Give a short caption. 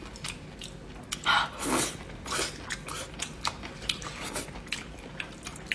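A person eating rice with stir-fried green pepper and shredded pork from a plastic takeout box: chewing and mouthfuls taken off chopsticks, in irregular bursts.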